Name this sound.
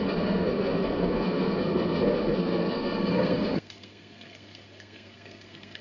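model train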